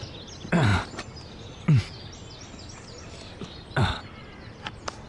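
A man grunting with effort three times as he hauls himself up onto a roof, each grunt short and falling steeply in pitch, about a second or two apart.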